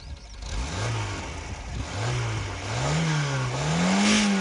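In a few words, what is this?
car engine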